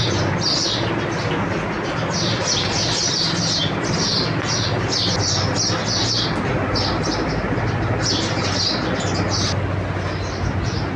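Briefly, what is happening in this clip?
Small birds chirping.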